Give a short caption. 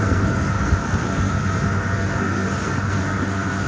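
A Gheenoe's outboard motor running underway at a steady speed, with a steady drone.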